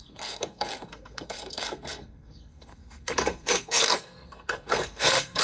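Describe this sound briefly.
Hand socket ratchet clicking in a series of short strokes as nuts and a bolt are tightened on a two-stroke mower's flywheel cover.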